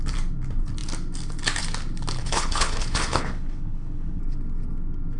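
Crinkling of a foil trading-card pack wrapper and rustle of hockey cards being handled: a dense run of quick crackles for about three and a half seconds, then only faint handling.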